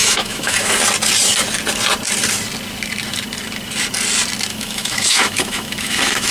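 A sheet of printed paper rustling and crinkling as it is handled and moved over a book page, in short irregular bursts, the loudest about five seconds in.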